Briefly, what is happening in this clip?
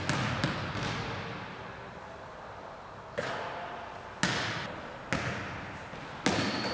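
Basketball thudding on a hardwood gym floor, a dozen or so sharp bounces at irregular intervals, each echoing in the large hall.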